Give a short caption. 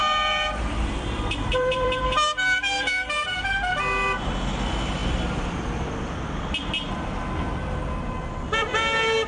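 Car horns honking as a convoy of cars drives slowly past.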